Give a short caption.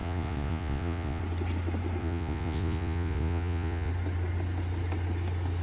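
Heavy diesel engine of earthmoving machinery running steadily with a deep hum.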